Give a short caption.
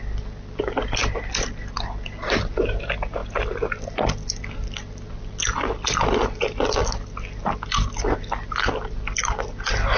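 Close-up eating sounds of someone biting and chewing meat off braised lamb rib bones: many short, irregular bites and chews.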